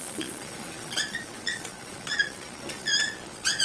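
Dry-erase marker squeaking against a whiteboard while letters are written: a series of short, high squeaks, one per stroke, coming faster in the second half.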